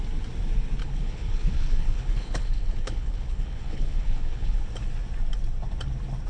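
Vehicle cabin noise while driving slowly over a rough gravel road: a steady low rumble of engine and tyres, with scattered sharp clicks and knocks from the bumps.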